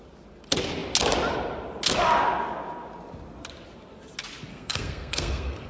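Kendo fencing: sharp cracks of bamboo shinai strikes and thuds of stamping footwork on a wooden gym floor, about seven in all, in a burst about a second in and another about five seconds in, each ringing out in the hall. A loud shouted kiai rises with the first burst.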